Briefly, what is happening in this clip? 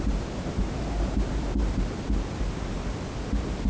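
Underwater sound picked up by an action camera in its waterproof housing.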